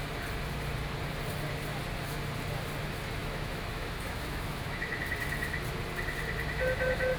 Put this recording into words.
from Zhongxiao Fuxing station to Songshan Airport station, Sony PCM D50 + Soundman OKM II